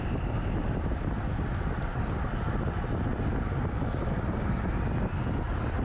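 Steady rush of wind buffeting the action camera's microphone as the bicycle races along at speed.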